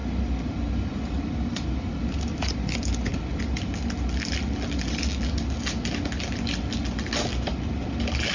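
Foil booster-pack wrapper crinkling and trading cards being handled: a scatter of short crinkles and flicks, loudest about eight seconds in, over a steady low hum of running machinery.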